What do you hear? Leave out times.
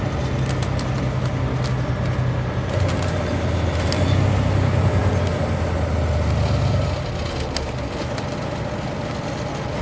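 A 2003 MCI D4500 coach's Detroit Diesel Series 60 engine running while the bus is under way, a steady engine note through the Allison automatic transmission.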